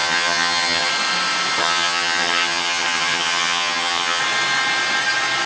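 Handheld hot-air dryer blowing on a wet copper etching plate to dry it: a steady rush of air with a few steady whining tones from the motor. It stops abruptly about five and a half seconds in.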